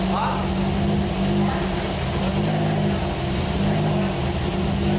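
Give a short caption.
A Toyota Supra's turbocharged 2JZ straight-six engine is started.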